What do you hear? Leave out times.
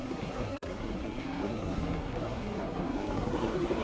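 Ocean waves breaking and washing on a sandy shore in strong wind.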